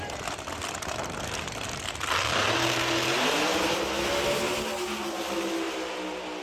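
Two no-prep drag cars' engines rumbling at the starting line, then about two seconds in both launch at full throttle: a sudden loud burst of engine noise whose pitch climbs as they accelerate away down the track, fading near the end.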